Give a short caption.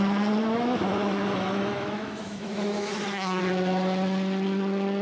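Citroen C3 WRC rally car's turbocharged 1.6-litre four-cylinder engine at full throttle, revving up and dropping back through quick gear changes. It passes by in several short passes joined one after another, ending in a long steady high-revving run.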